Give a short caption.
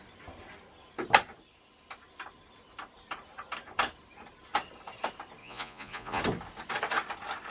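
Scattered sharp knocks and clicks of a door and its latch being handled.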